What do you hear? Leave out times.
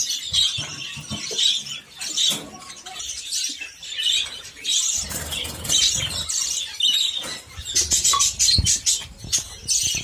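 Many budgerigars chattering and chirping rapidly in their breeding cages. Short knocks and rattles come from the wire cage and clay nest pots as they are handled.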